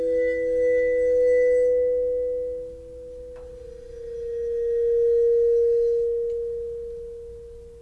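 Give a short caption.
Vibraphone bars bowed with a cello bow, with the sustain pedal held down. Long, pure tones swell and fade, and each note rings on under the next.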